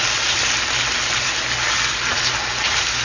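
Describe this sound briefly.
Pork strips sizzling steadily in a nonstick frying pan, stir-fried over high heat in caramelized sugar and garlic.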